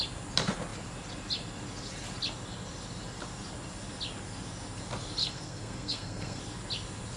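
Short high bird chirps repeating every half second to a second over a steady high whine of insects, with a few knocks of footsteps and boots on a concrete step, the sharpest about half a second in.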